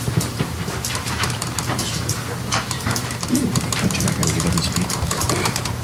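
Meeting-room background noise: a steady low hum with scattered small clicks and rustles, and no speech.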